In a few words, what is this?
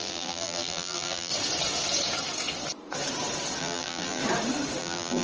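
frying food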